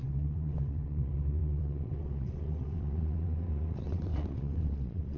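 Steady low engine and road rumble heard from inside a moving car's cabin, with a few light knocks near the end.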